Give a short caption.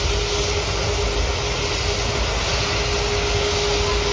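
Airbus A380 jet engines at low thrust as the airliner rolls slowly past: a steady rumble and hiss.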